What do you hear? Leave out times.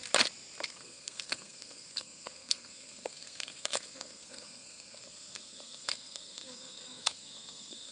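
A steady chorus of forest insects, shrill and unbroken.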